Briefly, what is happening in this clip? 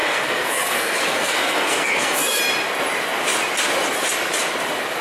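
A long rake of loaded stone hopper wagons behind a Class 59 diesel rolls steadily past. The wheels click over the rail joints.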